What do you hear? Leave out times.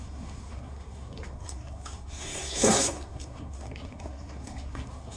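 Close-miked eating.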